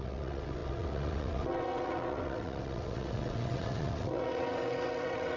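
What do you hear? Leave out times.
Diesel freight locomotive sounding its air horn for a grade crossing.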